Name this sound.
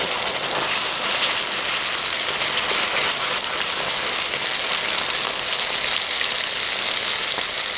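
caramel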